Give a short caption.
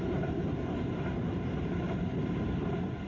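Keio 5000 series commuter train running at steady speed, heard from inside the passenger car: an even rumble of wheels on rail with a steady hum of several held tones.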